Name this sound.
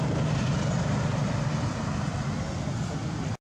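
ambient noise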